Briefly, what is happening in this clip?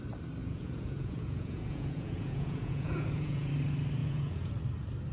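A motor vehicle passing slowly along the street.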